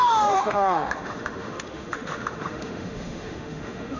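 A long high-pitched shout that falls steadily in pitch over the first second, heard over the low murmur of a sports hall, followed by a few sharp taps.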